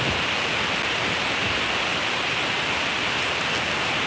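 Steady hiss of room tone and recording noise, with no other sound.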